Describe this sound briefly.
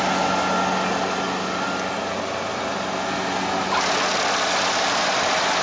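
Kubota ARN460 combine harvester running while reaping rice: a steady diesel engine hum under the dense clatter and whir of the cutting and threshing machinery.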